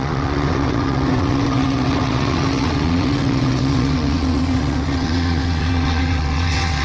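GMD F59PHi diesel locomotive pushing a commuter train past at close range: its 12-cylinder two-stroke EMD engine drones steadily with a constant hum, over the rumble of the wheels rolling on the rails.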